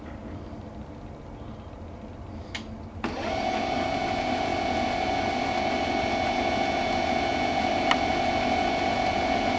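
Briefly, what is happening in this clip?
HP LaserJet P1006 laser printer warming up after a print command.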